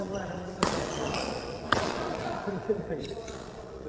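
Two sharp cracks about a second apart, badminton rackets striking a shuttlecock, over background voices.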